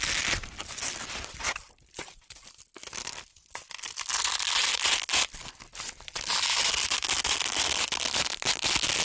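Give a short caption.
Velcro hook-and-loop circles being ripped apart again and again close to the microphone.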